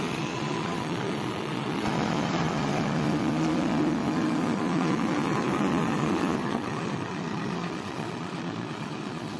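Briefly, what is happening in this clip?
JCB backhoe loader's diesel engine running under load while the front loader works, its pitch and loudness rising and falling as the operator revs it for the digging and lifting.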